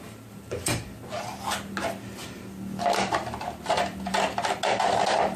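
Plastic paint cup handled while pouring: light clicks and taps, one sharper click about a second in, then a quick run of clicks over a couple of seconds near the end.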